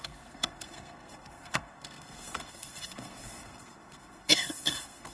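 Plastic dashboard trim of a Holden VE Commodore being handled and pressed into its clips: a few light clicks and knocks, then a brief louder noise about four and a half seconds in.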